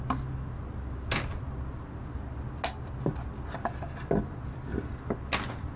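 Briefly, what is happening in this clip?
Quick-release bar clamps being taken off a glued-up wooden bandsaw box, with the wooden parts knocking as they are handled: about a dozen irregular sharp clicks and knocks.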